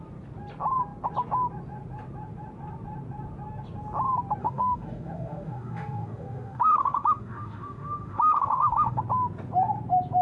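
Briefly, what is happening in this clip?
Zebra dove (perkutut) cooing.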